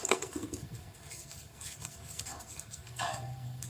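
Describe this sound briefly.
Plastic clicks and knocks of a blender jar being handled: the blade base is screwed onto the jar of spice paste ingredients and the jar is set onto the motor base.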